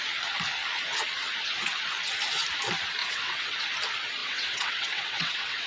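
Eating sounds: scattered short, wet mouth clicks and smacks of chewing, about one a second, over a steady background hiss.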